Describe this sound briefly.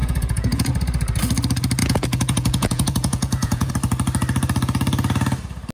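Royal Enfield Bullet single-cylinder four-stroke engine running with its exhaust giving a steady beat of evenly spaced pulses.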